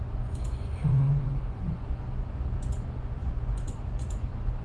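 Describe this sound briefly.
About eight scattered single clicks of a computer mouse and keyboard, over a steady low electrical hum.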